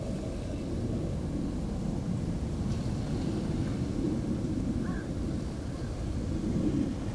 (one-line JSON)
{"title": "hohensaaten/oder: groyne - the city, the country & me: drift ice", "date": "2016-01-04 13:56:00", "description": "oder river freezing over, pieces of ice mutually crushing each other\nthe city, the country & me: january 4, 2016", "latitude": "52.87", "longitude": "14.15", "altitude": "2", "timezone": "Europe/Berlin"}